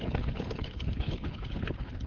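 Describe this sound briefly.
Downhill mountain bike riding fast over a dry, rocky dirt trail. The tyres crunch over dirt and stones, and the bike rattles and clatters in a continuous run of irregular knocks, over a low rumble of wind on the microphone.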